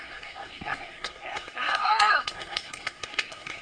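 Scattered hand clapping, with one loud drawn-out call from a person about two seconds in, its pitch rising then falling.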